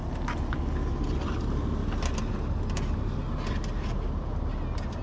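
Steady low rumble with light clicks and rustles of hands threading a nightcrawler onto a fishhook close to the microphone.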